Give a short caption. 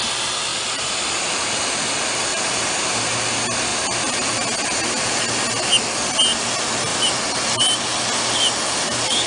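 Mist coolant sprayer hissing steadily on full blast while a CNC mill drills a small deep hole in aluminium.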